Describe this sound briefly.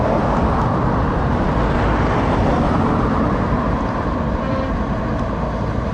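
Heavy lorries and cars driving past in a steady stream of road traffic.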